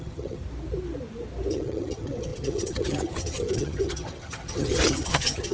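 Domestic pigeons cooing: low, warbling coos that run on without a break. From about one and a half seconds in there are brief scratchy rustles and clicks, most of them near the end.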